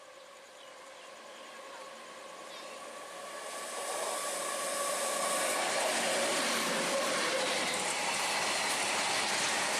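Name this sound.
freight train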